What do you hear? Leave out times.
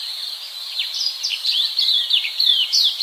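Birds chirping.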